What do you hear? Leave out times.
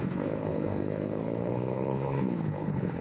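Trail motorcycle engine heard from the rider's seat, its pitch rising and falling over and over as it revs up and eases off at low speed behind traffic.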